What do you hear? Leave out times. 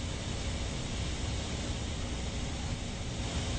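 Light propeller airplane's engine and propeller droning steadily in cruise, heard inside the cockpit as a constant low hum under a hiss of noise.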